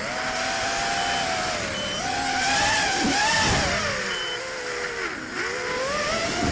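FPV quadcopter's brushless motors and propellers whining, the pitch rising and falling with the throttle. About three seconds in, during a hard bank, the whine grows loudest and splits into several close tones, with short bursts of low rumble.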